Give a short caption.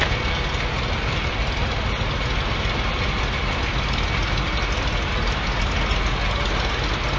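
Tractor engines idling in a steady, unbroken rumble, with a faint high steady tone over it for the first two-thirds.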